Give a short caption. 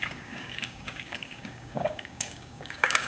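A person eating a seafood boil close to the microphone: wet chewing and biting with irregular smacking and clicks, some bites crunchy.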